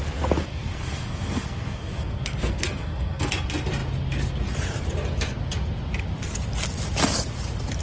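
Scattered rustles and light clicks of someone moving about and handling things on leaf litter, with two sharper clicks, one just under half a second in and one about seven seconds in, over a steady low rumble.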